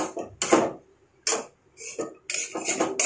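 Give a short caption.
Metal spatula scraping and knocking against a metal kadai as a dry leafy radish sabzi is stirred and mixed.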